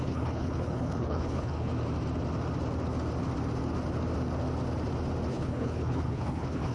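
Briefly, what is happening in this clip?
CLAAS Mercator 50 combine harvester running steadily under load while cutting and threshing wheat, its engine and threshing machinery making a loud, even drone.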